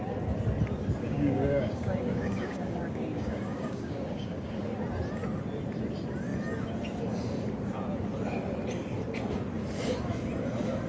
Soundscapes > Urban
Recorded in late-August 2023 while waiting outside of Clancy's By The Sea on the boardwalk of Ocean City, New Jersey.